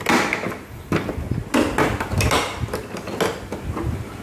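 Latches of a hard plastic tool carrying case being unsnapped by hand: about five sharp plastic clicks and snaps, with light handling of the case between them.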